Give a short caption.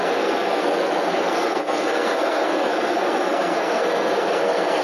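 Steady engine drone with a faint hum in it, unbroken throughout.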